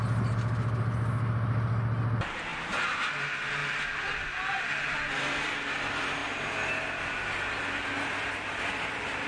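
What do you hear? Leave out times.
Steady low drone of a van driving at an even speed, engine and road noise heard from inside the cabin.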